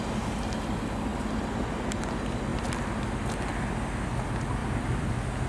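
2018 Mustang GT's 5.0 L V8 idling steadily through its active exhaust, in what sounds like quiet mode, with no revs. A few faint clicks come in around the middle.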